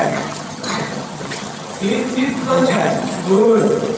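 Hoofbeats of a ridden horse on the soft sand-and-dirt footing of a covered riding arena. A person's voice calls out in the second half.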